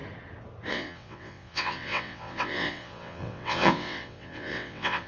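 Several irregular sharp metallic clicks: a small wrench on the bleeder screw of a 1956 Dodge Power Wagon's drum-brake wheel cylinder, cracking the bleeder open and shut while the brakes are bled with the pedal held down.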